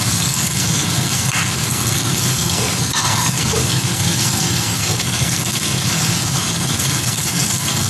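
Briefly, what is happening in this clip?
Onions and whole spices sizzling steadily in hot oil in a pot, with a wooden spatula stirring, scooping and now and then knocking against the pot.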